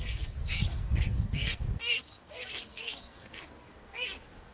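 Hare screaming in distress as a marten bites it: a rapid run of short, harsh, high-pitched squeals, about two a second, thinning out toward the end. A low rumble of wind on the microphone runs under the first two seconds.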